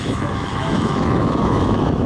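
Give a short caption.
Paramotor trike's engine and propeller running in flight, the pitch rising and falling as it swings around and passes close by, with wind noise on the microphone.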